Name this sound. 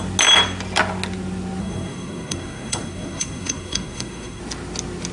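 screwdriver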